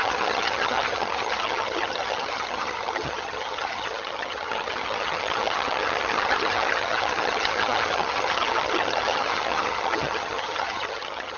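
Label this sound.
water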